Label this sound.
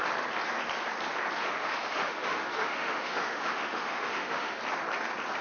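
applause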